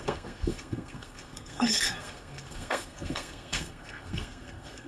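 Scattered light knocks and clinks of household objects being handled, about half a dozen separate strikes, the loudest a clattering one about two seconds in.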